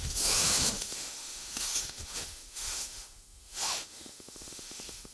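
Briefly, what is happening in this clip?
Rustling of winter clothing close to the microphone.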